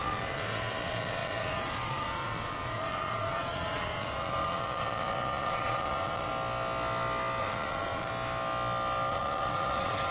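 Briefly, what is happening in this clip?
Electric hair clippers running with a steady buzz as they shave the hair off a woman's head.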